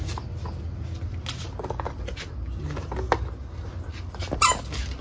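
Puppy rummaging in crinkling paper and plastic dog-food packets, with scattered rustles and one short high squeak a little before the end.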